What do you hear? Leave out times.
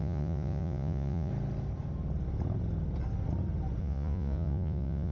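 Harley-Davidson Street Glide Special's V-twin running steadily at highway speed, with wind noise.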